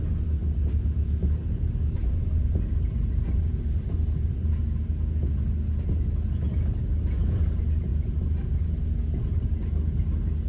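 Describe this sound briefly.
Bus in motion.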